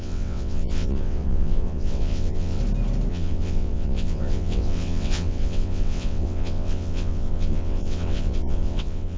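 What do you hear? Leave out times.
Double-decker bus engine and transmission heard from on board: a steady low running hum.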